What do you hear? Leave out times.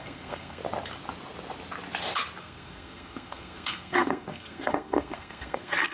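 Someone eating soy-braised salmon head with their fingers.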